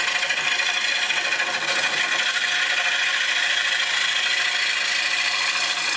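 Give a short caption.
A gouge shearing green apple wood spinning on a lathe.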